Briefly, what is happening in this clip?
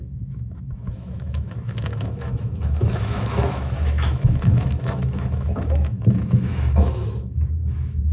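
A hamster scrabbling and burrowing in a woven cloth.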